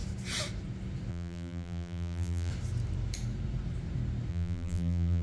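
A steady low hum runs throughout. Over it come a few short, sharp clicks of small steel toenail nippers cutting into a thick toenail.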